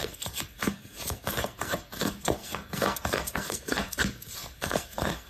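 A deck of tarot cards being shuffled by hand: a quick, irregular run of soft card slaps and flicks, several a second.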